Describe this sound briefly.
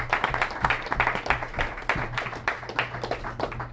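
Audience applauding.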